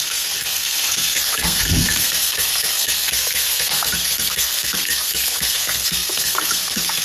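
Fork whisking raw eggs in a ceramic bowl: repeated quick clicks of the fork against the bowl with the egg sloshing. A low thump comes about two seconds in.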